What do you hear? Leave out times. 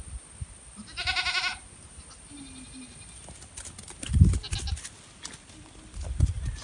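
Nigerian Dwarf and mini-mancha goat kids bleating.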